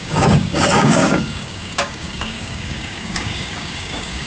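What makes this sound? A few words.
liquid pouring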